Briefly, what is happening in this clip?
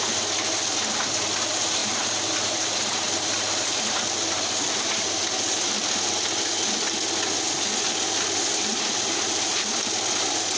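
Ryobi offset printing press running steadily, its repeating mechanical clatter carrying on without a break, over a steady high hiss.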